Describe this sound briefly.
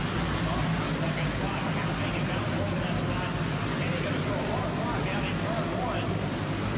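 A pack of racing karts' small engines running steadily as they circle an indoor dirt oval, with a babble of voices under it.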